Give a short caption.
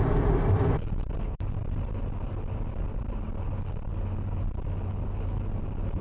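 Dashcam recording from inside a moving car: a steady low engine and road rumble.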